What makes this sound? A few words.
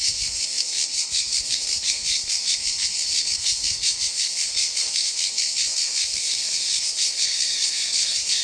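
insects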